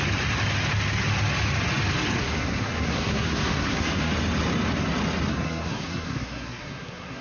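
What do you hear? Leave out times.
High-pressure water spray from a Mark VII ChoiceWash XT rollover car wash hitting the car, heard from inside the cabin as a loud hiss over a deep rumble.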